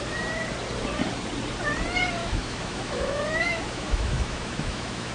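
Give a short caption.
Domestic cat meowing.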